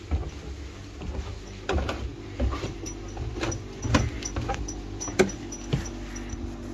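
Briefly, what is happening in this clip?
Footsteps and creaks on old wooden floorboards.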